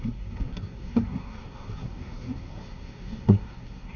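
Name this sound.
washing machine pulley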